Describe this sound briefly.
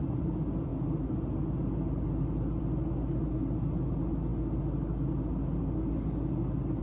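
Steady cabin noise inside a Boeing 737-700 airliner in flight: the low, even rumble of its CFM56 turbofan engines mixed with the rush of air along the fuselage.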